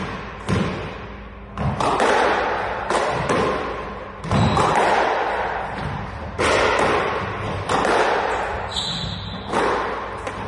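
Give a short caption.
Squash rally: the ball is struck by rackets and smacks off the walls of the court, a string of sharp knocks at irregular intervals, each ringing on briefly in the enclosed court.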